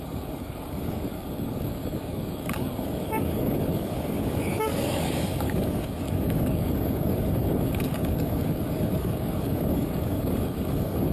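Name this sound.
wind noise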